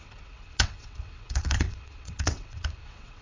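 Computer keyboard typing: a handful of separate keystrokes at uneven intervals, with short pauses between them.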